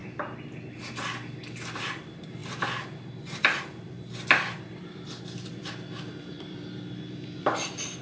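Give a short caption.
Chef's knife cutting tomatoes into small cubes on a bamboo cutting board.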